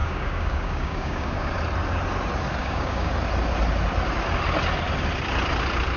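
Steady low rumble of a heavy truck engine running, with street traffic noise over it.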